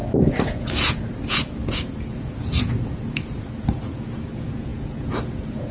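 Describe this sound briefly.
Graphite pencil scratching faintly on sketchbook paper in short strokes.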